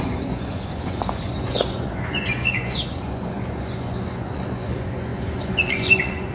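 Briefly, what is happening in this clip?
Small birds calling.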